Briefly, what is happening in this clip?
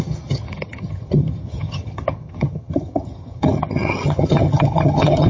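Flathead screwdriver prying and scraping at the rusted joint between a steam boiler condensate pump's motor and its pump housing: irregular metal clicks, knocks and scrapes as the corroded seam is worked apart.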